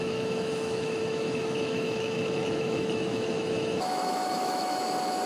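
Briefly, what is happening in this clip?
Forge air blower spinning up and running, driving air into a charcoal forge fire: a steady rushing hum with a single whine.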